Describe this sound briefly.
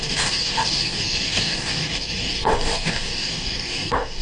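Henckels chef's knife slicing down through a block of tofu and tapping on a wooden cutting board.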